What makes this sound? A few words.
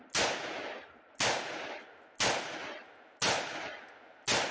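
revolver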